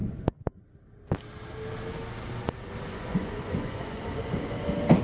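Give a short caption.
JR Freight EF210 electric locomotive and its container train approaching and passing at full speed. A rising whine and rumble build as it nears.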